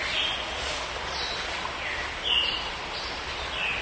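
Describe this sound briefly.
Birds chirping and singing, many short whistled notes over a steady hiss of outdoor background noise.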